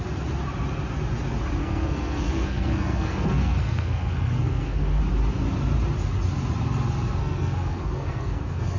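Steady low background rumble with a faint hum, with a short louder swell about three seconds in.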